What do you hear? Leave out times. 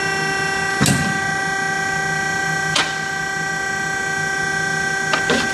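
Scotchman DO 120/200-24M hydraulic ironworker running with a steady pitched hum from its hydraulic pump.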